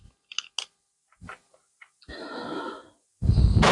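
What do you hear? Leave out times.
A man breathing out heavily.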